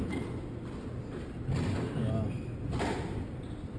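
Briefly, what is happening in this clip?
A squash rally.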